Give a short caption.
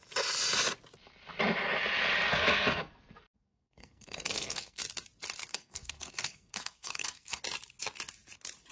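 Slime and foam clay squeezed, pressed and pulled by hand, making sticky crackling, tearing and popping sounds.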